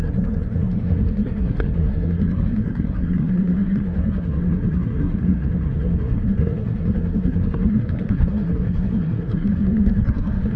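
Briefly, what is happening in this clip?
Small outboard motor on an inflatable fishing boat running steadily at low speed.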